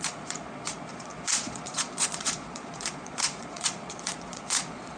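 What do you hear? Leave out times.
Rubik's cube being turned fast in a speedsolve: irregular plastic clicking and clacking of the layers.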